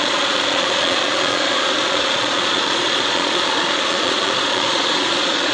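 Steady machine-like hum with an even hiss, unchanging throughout, with no distinct knocks or strokes.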